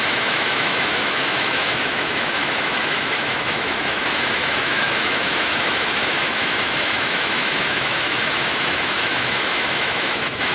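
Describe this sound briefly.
Bandsaw running with its blade cutting through a thick block of wood: a steady, even rushing noise with a faint high whine in it.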